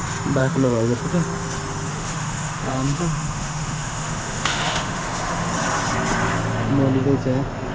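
A steady low mechanical hum under everything, with short snatches of voices and a single sharp knock about four and a half seconds in.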